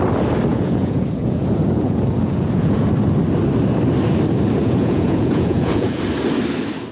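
Wind buffeting a small action camera's microphone, mixed with the rush of a Lib Tech Orca snowboard sliding and carving over groomed snow at speed. A sharper scraping hiss builds in the second half, then the whole rush drops off quickly near the end.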